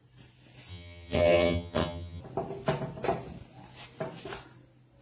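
A loud knock of kitchenware about one and a half seconds in, then a spatula scraping and tapping around a non-stick frying pan in several quick strokes as a thick, reduced milk mixture is stirred.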